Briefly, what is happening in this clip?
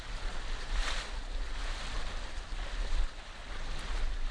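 Wind buffeting the microphone over the rush of sea water around a moving boat.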